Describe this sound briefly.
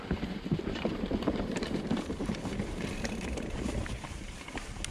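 Mountain bike descending a dirt singletrack: tyres rolling and crunching over dirt, roots and rocks, with irregular knocks and rattles from the bike.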